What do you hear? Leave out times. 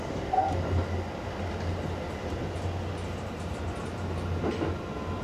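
JR West 225 series electric train heard from the driver's cab, with steady rumble and knocks from the wheels on the rails.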